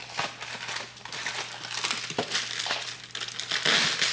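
Cardboard cake-mix box being opened and its plastic inner bag of dry mix crinkling and rustling as it is pulled out, in irregular crackly bursts that are loudest near the end.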